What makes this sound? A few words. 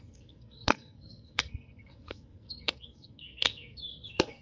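hand slaps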